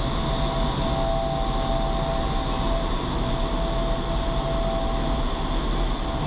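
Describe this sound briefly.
Indoor skydiving vertical wind tunnel running at flying speed: a loud, steady rush of air through the flight chamber, with several steady whining fan tones above it.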